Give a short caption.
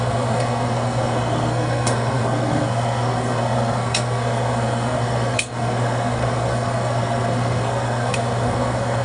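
A steady mechanical hum, like a kitchen fan or appliance running, with a few light ticks of a knife against a ceramic plate.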